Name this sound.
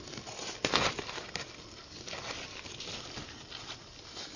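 fly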